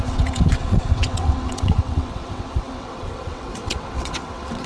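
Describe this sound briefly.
A bunch of keys jangling in a hand, with a few knocks from handling a plastic under-bonnet cover, over a steady electrical hum.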